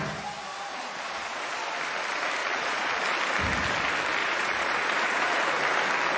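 Audience applause building up just as the ensemble's final sung chord dies away, then holding steady. A single low thud comes about three and a half seconds in.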